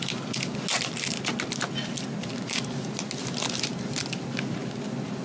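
Foil trading-card booster pack wrappers crinkling and crackling as they are handled, in quick irregular crackles that come thickest about a second in.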